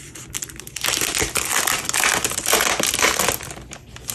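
Clear plastic sleeve of a 12x12 scrapbook paper pack crinkling as a sheet is handled. The rustling is quiet at first and comes in a dense run from about half a second in until near the end.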